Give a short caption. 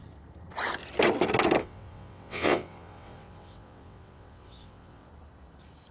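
Electric Tamiya TA02 radio-controlled car on asphalt.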